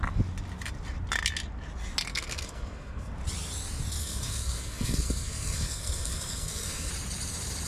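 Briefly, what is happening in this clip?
Aerosol spray-paint can shaken, its mixing ball rattling in a few bursts of clicks.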